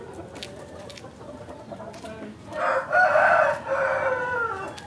Ubud, Bali, Indonesia - Roosters of Ubud
Roosters are everywhere in Bali - these guys where found by the side of the road, kept in baskets to sell (I presume) - H4n, Stereo Internal Mics, 120 degrees
Kabupaten Gianyar, Bali, Indonesia, 13 April 2014, 10:00